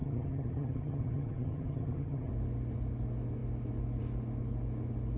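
Steady low hum of room background noise, even and unchanging, with no distinct events.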